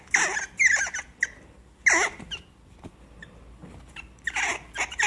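A pet fox squirrel giving a run of short, high squeaks as it play-wrestles with a hand, in two runs with a lull in the middle.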